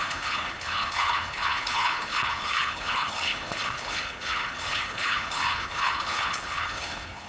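A utensil stirring and scraping in a frying pan over food frying on a gas burner: a repeated scrape about two or three times a second over a steady sizzling hiss.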